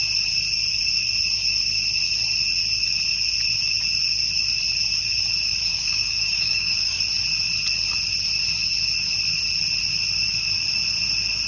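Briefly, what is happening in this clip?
Insects droning steadily, several high constant pitches held without a break, over a low rumble.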